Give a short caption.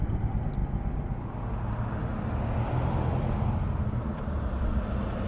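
Heavy diesel logging trucks driving past on a highway one after another. Each engine is pulling under load, with tyre and road noise that swells and fades as the truck goes by.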